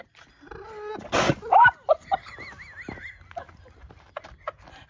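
Llama spitting at close range: a short, loud hissing burst about one and a half seconds in. Right after it comes a high gliding cry and a wavering whistle-like tone, then a few small clicks.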